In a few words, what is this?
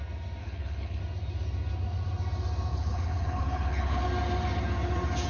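freight train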